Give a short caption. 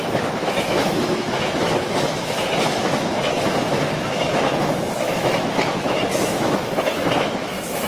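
Class 66 diesel-electric freight locomotive, with its two-stroke V12 engine, passing at speed.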